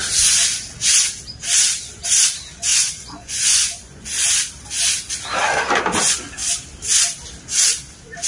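Short bundled hand broom sweeping a packed-earth courtyard: a regular run of brisk swishing strokes, about one and a half a second, with one longer, fuller sweep a little past the middle.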